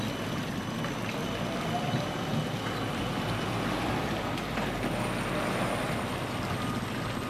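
Tram running past on its street track, with the steady splash of a fountain's water jet falling into its stone basin close by.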